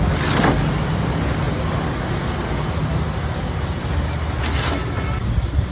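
A steady low rumble, with two brief metal scrapes, about half a second in and about four and a half seconds in, as a big slotted iron ladle scoops fried khaja out of a large kadhai of hot oil.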